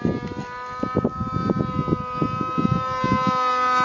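Radio-controlled model airplane's engine running steadily in flight: a high, even drone that rises a little in pitch near the end. Wind thumps on the microphone underneath.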